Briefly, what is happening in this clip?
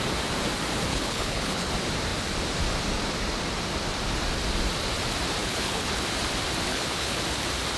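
Waterfall: water pouring down and splashing into the pool below, a steady, even rush.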